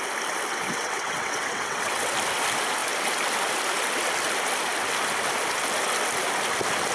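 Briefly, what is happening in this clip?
Shallow winter stream running over rocks beneath ice-edged ledges: a steady rushing, babbling flow of water.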